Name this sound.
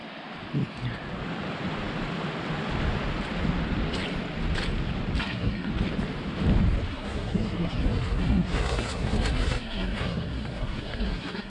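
wind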